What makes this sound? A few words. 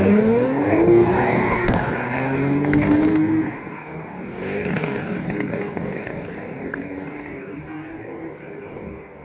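drift car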